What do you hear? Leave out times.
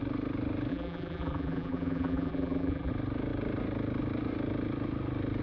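KTM motorcycle engine running steadily under way, its pitch dipping briefly a few times as the revs drop.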